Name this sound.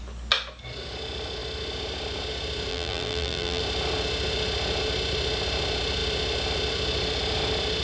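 lathe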